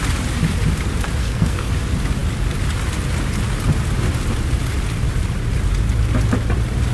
Birkenhead, North Shore, Long grass in wind
Long grass whipping in wind